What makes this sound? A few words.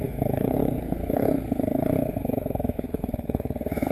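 motorcycle engine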